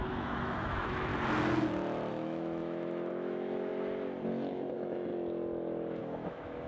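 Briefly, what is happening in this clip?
Chevrolet Camaro Z/28's 7.0-litre LS7 V8 driving past under throttle.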